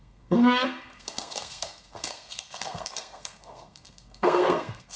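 English Bull Terrier cross barking twice: a short pitched bark about half a second in and a rougher, noisier one near the end. Between the barks, light clicks and scrabbling of claws on a wooden floor.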